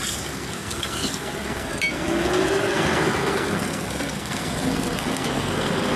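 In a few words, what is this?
frying food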